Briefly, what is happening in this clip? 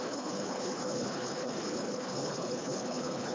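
Steady machine hum of a running Branson ultrasonic aqueous cleaning line, a constant low drone with thin high whines over it, as its dryer lid lowers shut.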